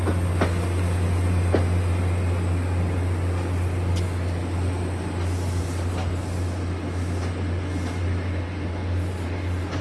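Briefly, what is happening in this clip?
MBTA commuter rail train rolling past and away, a steady low drone with the wheels clicking sharply a few times over the rail.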